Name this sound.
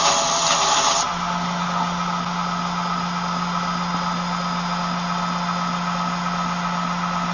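belt grinder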